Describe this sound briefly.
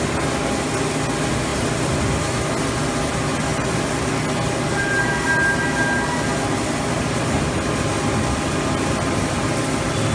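Steady machinery noise at an automatic pipe-welding station.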